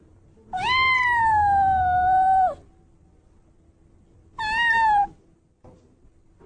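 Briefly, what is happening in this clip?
Kitten meowing.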